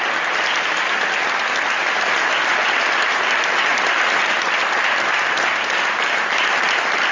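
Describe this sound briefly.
Audience applauding steadily: dense, sustained clapping from a concert crowd.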